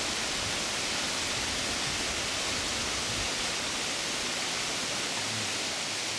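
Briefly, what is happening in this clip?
Waterfall splashing down stepped rock ledges into a shallow pool: a steady rushing hiss of falling water.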